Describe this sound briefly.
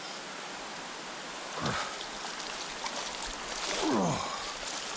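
Rushing mountain river: a steady wash of fast-flowing water.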